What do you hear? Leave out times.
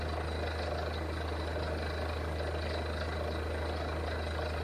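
Truck-mounted borewell drilling rig's diesel engine running steadily, a loud, constant low drone with no let-up.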